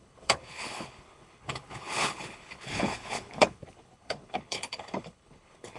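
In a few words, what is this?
car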